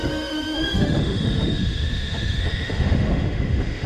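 Steady high whine of electric deep-drop fishing reels winding in line. A low rumble with scattered clicks joins it about a second in.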